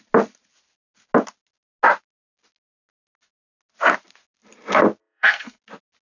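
Short, separate knocks and clicks of a Pentax ME Super camera body being handled and pressed together by gloved hands, about eight in all, with silence between them.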